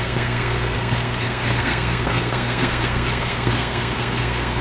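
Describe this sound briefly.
Pencil lead scratching on sketch paper in short repeated sketching strokes, faint, over a steady low hum.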